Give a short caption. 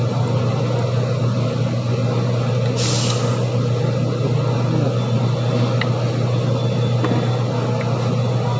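A steady low mechanical hum.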